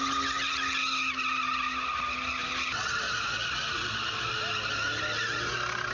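Car tyres squealing continuously as a car spins donuts on tarmac, with the engine running at high revs underneath. The squeal and the engine note both shift about three seconds in.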